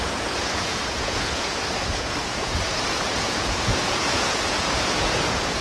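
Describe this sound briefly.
Sea waves washing against a rocky shore, a steady rush of surf.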